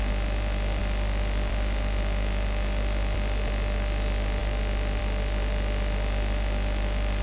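Steady electrical mains hum with a faint even hiss, picked up by the recording, with no other sound.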